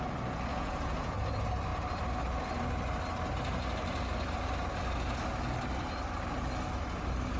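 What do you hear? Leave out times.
Diesel engine of a JCB 3DX backhoe loader running steadily under working load while digging and loading mud.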